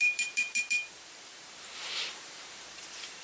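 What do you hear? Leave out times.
Plastic lids on a paint palette's wells being popped open and handled: scattered clicks and taps.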